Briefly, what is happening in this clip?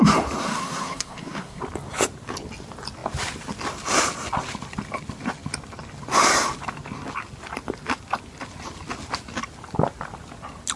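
A person biting into and chewing a grilled lobster salad sandwich close to the microphone, with wet clicks and crunches throughout.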